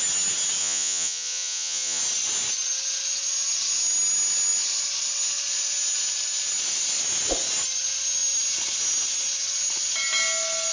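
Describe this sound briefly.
Electric angle grinder running at speed with a steady high whine, its thin disc grinding against the steel shaft in an electric chain hoist's gear housing. The pitch sags briefly a few times as the disc is pressed harder into the metal.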